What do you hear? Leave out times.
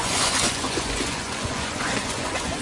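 Open wood campfire burning.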